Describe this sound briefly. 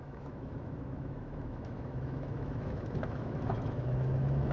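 Engine of an underground mine vehicle running as it drives through a rock tunnel: a steady low drone with rattling and occasional sharp knocks.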